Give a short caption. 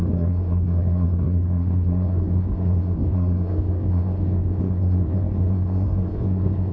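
Mitsubishi Lancer Evolution IX's turbocharged 2.0-litre four-cylinder engine running at steady revs.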